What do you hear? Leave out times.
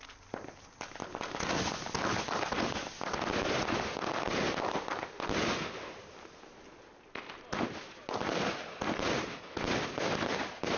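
Consumer firework batteries firing: a quick run of sharp launch bangs and bursts over a crackling hiss.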